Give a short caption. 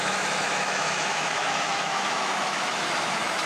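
Diesel engines of a John Deere 8310R and a New Holland T7.315 tractor (both six-cylinders) running steadily under load while each pulls a plough through the soil.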